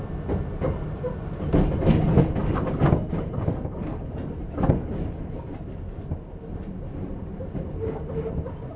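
Hankyu electric train running, heard from inside the car, its wheels clattering over rail joints and points in a cluster of knocks about one and a half seconds in and again about four and a half seconds in. The running noise is steady and grows quieter in the second half.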